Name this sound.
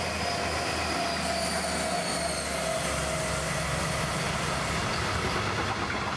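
freight train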